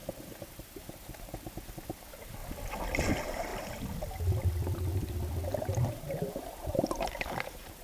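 Muffled underwater sound heard through a sealed camera housing: scattered clicks and knocks, a gurgling burst about three seconds in and another near the end, and a low hum for a second or two in between.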